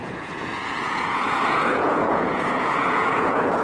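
A car passing close by on a road, its noise swelling to a peak about halfway through and then fading.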